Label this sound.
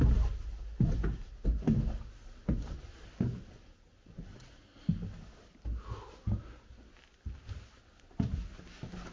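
footsteps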